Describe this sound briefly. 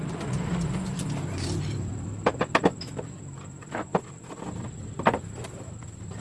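A long screwdriver backing screws out of a 32-inch LED TV's plastic back cover: scattered small metallic clicks and scrapes.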